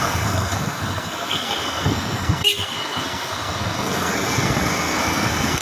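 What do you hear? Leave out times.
Busy city road traffic: bus and motorcycle engines running, with occasional vehicle horns.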